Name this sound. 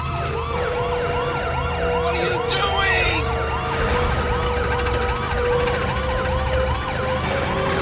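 police siren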